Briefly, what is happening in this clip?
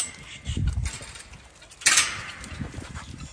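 American Bully dogs in kennels barking and whining, with several loud barks spread through.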